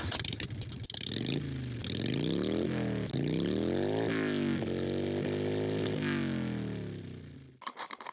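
A motorcycle engine comes in suddenly and revs up in several rising blips to a peak about three and a half seconds in, then winds down slowly and fades out near the end.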